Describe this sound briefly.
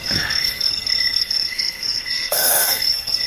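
Night chorus of crickets and other insects.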